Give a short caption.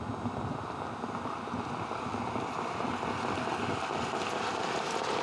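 Steady outdoor racetrack sound from the field of harness horses and sulkies moving up behind the mobile starting-gate car: an even noise with a faint low hum, growing slightly louder.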